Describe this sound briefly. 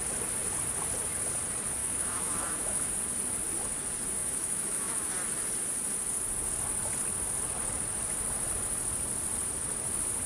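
Steady, high-pitched chorus of insects trilling without a break, like crickets on a summer evening.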